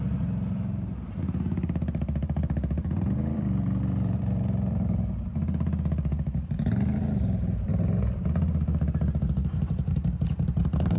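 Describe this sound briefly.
Off-road vehicle engine running hard under riding load, its pitch rising and falling over and over as the throttle is opened and closed, with scattered knocks and rattles.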